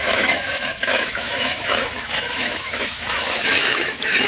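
Spice masala sizzling and bubbling in a large karahi over a wood fire as a little water is poured into the hot oil: the masala being cooked down (bhuna) for a curry.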